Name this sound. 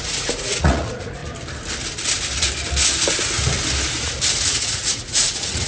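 aluminium foil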